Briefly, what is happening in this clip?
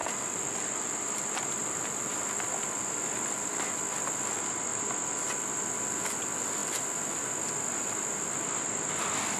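A steady, high-pitched trill of crickets, with faint scattered rustles and scrapes of gloved hands digging through potting soil in a plastic container.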